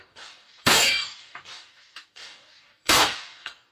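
Two .45 ACP 1911 pistol shots about two seconds apart. The first is followed by steel targets clanging and ringing from the hits.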